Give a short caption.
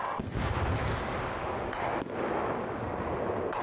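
Aerial fireworks bursting in quick succession: sharp bangs and dense crackling.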